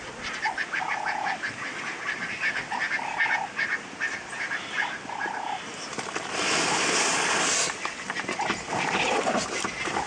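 Short animal calls repeating every second or two over faint clicking, with a rush of noise lasting about a second and a half about seven seconds in.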